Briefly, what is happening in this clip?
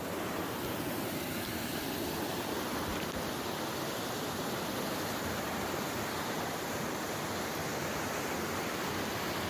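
Steady rush of a fast-flowing creek running over rocks, a continuous even hiss of white water.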